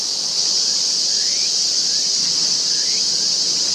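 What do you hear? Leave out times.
KiHa 40 diesel railcar running at a distance over a steel girder bridge: a steady rumble with scattered clicks and knocks from the wheels.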